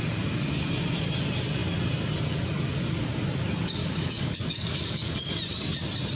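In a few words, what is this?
bird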